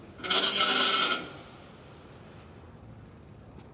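A single rasping scrape lasting about a second, starting about half a second in. After it only a faint steady background remains.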